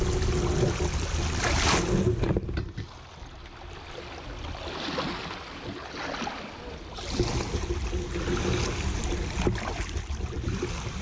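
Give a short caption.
Kayak moving down a fast river: water rushing and splashing against the hull.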